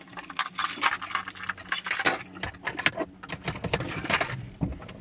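Handling noises in a car cabin: a quick run of clicks, knocks and rustles. About halfway through, a low rumble comes in and keeps going, the car's engine running.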